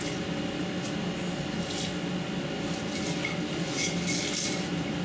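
Soft rustling and handling of cabbage leaves being pushed into a blender jar and picked off a plate, a few brief crinkles about one and a half seconds in and again around three and a half to four and a half seconds in, over a steady faint room hum.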